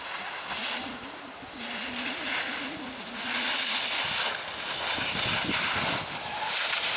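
Skis carving turns on snow: the edges scrape and hiss, swelling with each turn about once a second, and louder from about three and a half seconds in.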